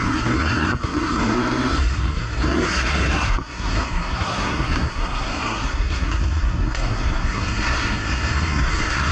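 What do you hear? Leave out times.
Motocross dirt bike engine being ridden hard, its pitch rising and falling over and over as the throttle opens and closes through the track's straights and corners.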